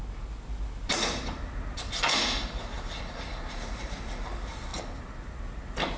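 A suspension fork's one-piece magnesium lowers being slid off the stanchions of the upper unit: two short sliding knocks about a second apart, the second one louder, each dying away quickly.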